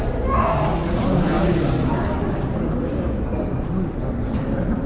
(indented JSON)
{
  "title": "Sanderstraße, Berlin, Deutschland - car-free Sunday afternoon",
  "date": "2021-06-06 15:20:00",
  "description": "listening to street sounds, Sunday afternoon early Summer, all cars have temporarily been removed from this section of the road, in order to create a big playground for kids of all ages, no traffic, no traffic noise, for an afternoon, this street has become a sonic utopia.\n(Sony PCM D50, Primo EM172)",
  "latitude": "52.49",
  "longitude": "13.43",
  "altitude": "47",
  "timezone": "Europe/Berlin"
}